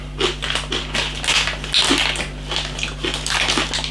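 A person chewing hard, double-cooked pork crackling: irregular crunches.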